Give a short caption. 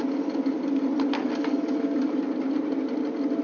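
Ride-on 1/8-scale backyard-railroad locomotive running steadily along the track, a loud even mechanical drone.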